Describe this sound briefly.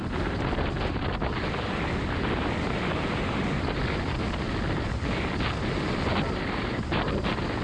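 Wind buffeting the microphone of a mountain bike descending fast over a snowfield, with the bike's tyres and frame rattling over the soft, rutted snow in short knocks.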